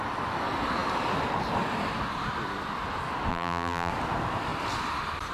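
Steady outdoor road traffic noise, an even rush of passing cars with a brief louder moment midway.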